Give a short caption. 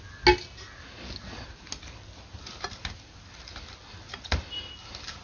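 Hand pressing and kneading oiled dough in a stainless steel bowl: faint soft handling sounds with a few light knocks.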